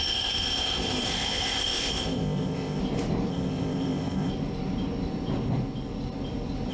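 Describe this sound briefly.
Interior of a JR Hokkaido H100 diesel-electric railcar running along the track, a steady low rumble with a constant hum.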